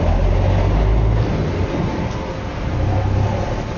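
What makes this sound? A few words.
vehicle engine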